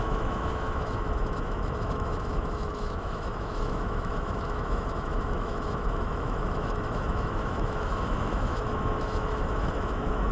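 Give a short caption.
Electric motor and propeller of a small RC plane in flight, a steady whine heard from a camera on board, with wind rushing over the microphone.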